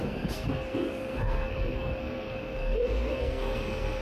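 Orona 3G machine-room-less traction elevator closing its car doors and starting off, with a low thump about one and a half seconds in and a steady hum running underneath.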